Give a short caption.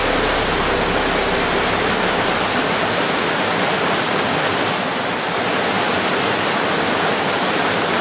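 Waterfall.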